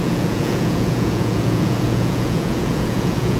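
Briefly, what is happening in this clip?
Steady low hum of an EMU3000 electric multiple unit standing at the platform, its onboard equipment running.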